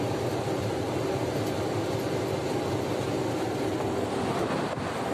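Steady drone of a lorry driving at highway speed, heard from inside the cab: engine and road noise with a faint steady hum underneath.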